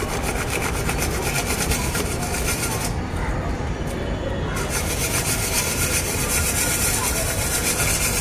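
Steady scratchy rustling and scraping of dry potting material (dried leaves, peels and wood ash) being worked by hand in a grow bag. The hiss thins out for a moment about three seconds in.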